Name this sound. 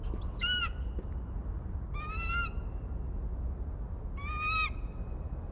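hawk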